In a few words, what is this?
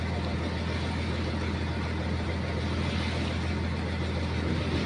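boat engine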